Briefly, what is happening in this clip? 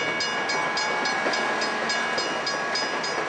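Napa Valley Wine Train passenger cars rolling past on the rails.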